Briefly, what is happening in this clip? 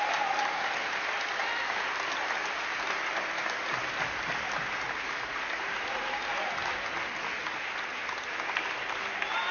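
Audience and performers applauding steadily without a break, with voices calling out here and there over the clapping.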